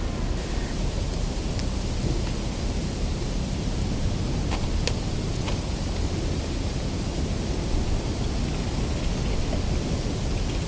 Berlin Wall of Sound, BMX point Pechsteinstrasse 080909
Berlin, Germany